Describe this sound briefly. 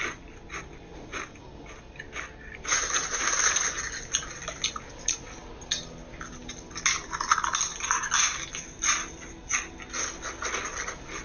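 A foil Doritos chip bag crinkling as it is opened and rummaged through, in several stretches. Between them come scattered sharp crunches from tortilla chips being bitten and chewed.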